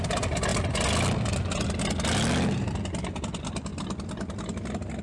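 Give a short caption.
Car engine revving, its pitch rising and falling several times over a steady rumble.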